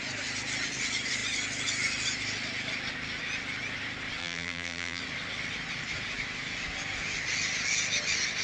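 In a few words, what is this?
gull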